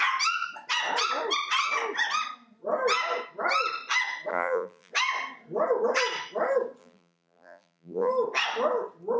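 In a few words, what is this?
puppy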